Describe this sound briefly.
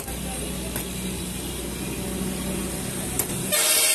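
A motor vehicle engine running close by, with horn toots, over occasional sharp knocks of a blade on a wooden chopping block.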